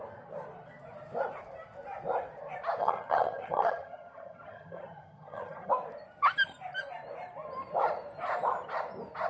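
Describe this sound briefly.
Dog barking and yipping over and over in quick runs, with a couple of short quieter breaks.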